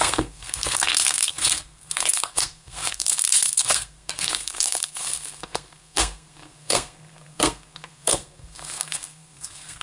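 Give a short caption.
Hands squeezing, stretching and folding a large mound of glossy black slime, giving sticky crackles and pops.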